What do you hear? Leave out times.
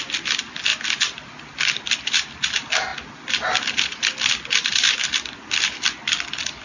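QiYi QiYuan 4x4 plastic speedcube being turned fast by hand: rapid clicking and clacking of the layers, in bursts with short pauses.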